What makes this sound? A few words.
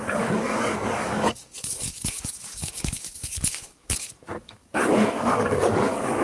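microphone rubbing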